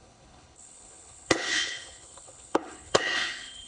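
Hammer blows driving a steel bearing race down into a boat-trailer hub: three strikes, the first and last loud and followed by a short metallic ring.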